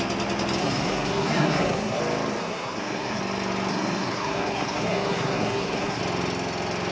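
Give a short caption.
Homemade band sawmill's engine running with the band blade turning, a loud rattling run.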